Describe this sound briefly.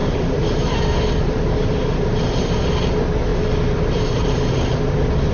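Air conditioner running: a steady rumbling noise with a constant low hum.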